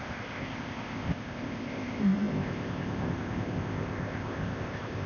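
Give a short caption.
Steady motor-vehicle noise.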